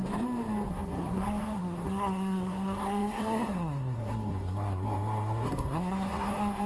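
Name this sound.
rally car engine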